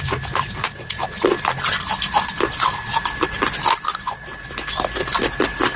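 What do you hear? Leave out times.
Close-miked chewing and wet mouth sounds: a dense run of quick clicks, crackles and lip smacks.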